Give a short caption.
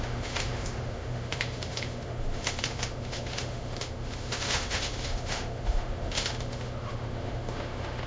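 Flour being poured from a cup into a stainless steel mixer bowl, with scattered soft clicks and rustles over a steady low hum.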